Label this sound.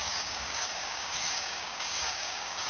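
chainsaw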